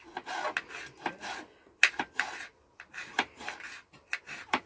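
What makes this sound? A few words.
scraping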